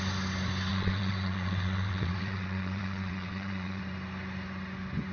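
Tractor engine and a New Holland S109 seven-disc mower running steadily while cutting alfalfa, a constant low hum with a steady hiss above it.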